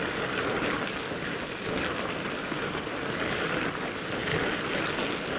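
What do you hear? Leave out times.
Ash gourd and mustard greens bubbling steadily in a wok of their own released liquid.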